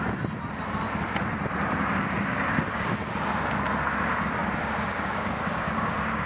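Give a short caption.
City traffic passing a stopped bicycle at an intersection.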